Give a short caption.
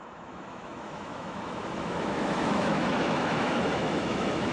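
Freight train of tank wagons running through a station at speed.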